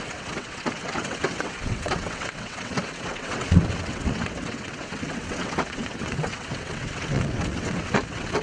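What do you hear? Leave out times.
Large hail, stones two to three inches across, pelting down heavily in a dense, continuous clatter of hits, with a few low rumbles mixed in.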